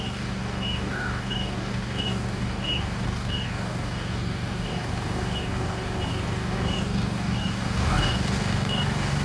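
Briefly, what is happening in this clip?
Nissan 25 forklift's engine running steadily.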